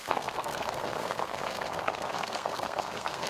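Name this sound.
boiling sauce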